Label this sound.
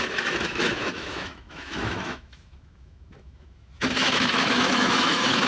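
snow shovel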